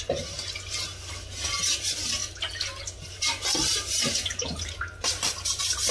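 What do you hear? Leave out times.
A ladle stirring thin rice-flour batter, the liquid sloshing in several short bursts with light clinks of the ladle against its container.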